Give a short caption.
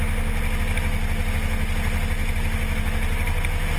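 Kolb ultralight aircraft's engine and propeller droning steadily in flight.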